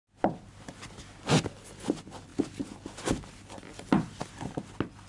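After a moment of dead silence, a string of irregular soft knocks, clicks and rustles as someone moves about and handles objects, over a faint low hum. The loudest knock comes about three and a half seconds in.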